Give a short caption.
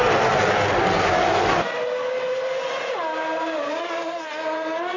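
Formula 1 cars' 2.4-litre V8 engines at high revs on the opening lap, heard as a dense, steady drone from the pack.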